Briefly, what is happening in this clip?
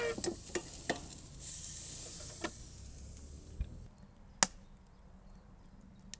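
Ribeye steak sizzling on a hot cast-iron grate inside a kamado grill as its lid is lifted, with clicks and metal scraping from the lid's band and hinge first.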